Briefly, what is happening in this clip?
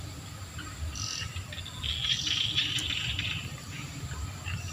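Insects chirping in pulsed trills several times, over a steady low rumble.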